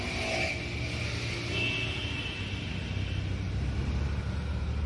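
A motor vehicle engine running with a steady low rumble that grows a little stronger about four seconds in, with a faint high steady tone over it partway through.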